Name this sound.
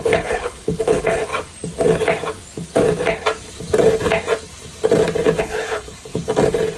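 knife cutting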